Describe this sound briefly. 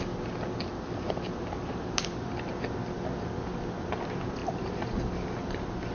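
Soft chewing of a mouthful of chocolate-sauced pancake, with faint mouth clicks and smacks now and then.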